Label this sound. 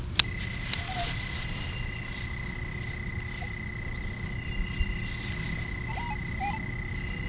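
metal detector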